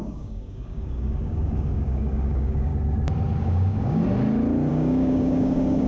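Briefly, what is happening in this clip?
Twin-turbo Camaro drag car engine heard from inside the cabin. The engine revs and drops back.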